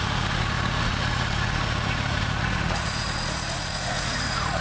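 Off-road trial vehicle's engine running steadily, with a faint high whine joining about three seconds in.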